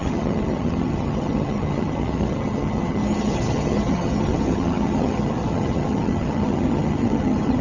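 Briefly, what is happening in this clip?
Madrid Metro train pulling out of the station and rolling away along the platform.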